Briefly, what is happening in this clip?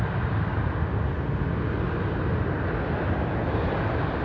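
Jet airliner's engines whining steadily.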